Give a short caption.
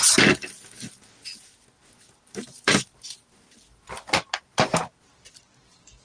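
A cardboard box of foil-wrapped tea cakes opened and emptied.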